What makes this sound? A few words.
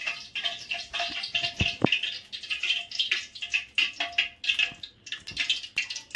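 frying oil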